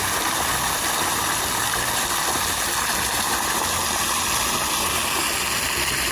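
Fountain jet spraying up and falling back into its pool: a steady, unbroken splashing of water.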